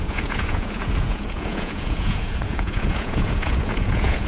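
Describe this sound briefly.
Wind buffeting the microphone over the rumble of mountain bike tyres on a dirt trail, with scattered clicks and rattles from the bike.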